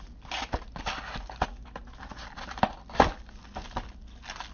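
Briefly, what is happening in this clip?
Panini Illusions basketball card packs being torn open, wrappers tearing and crinkling in irregular bursts with scattered handling clicks.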